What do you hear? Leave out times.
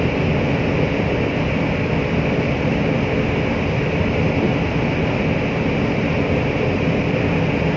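Steady engine drone and rushing water of a boat underway.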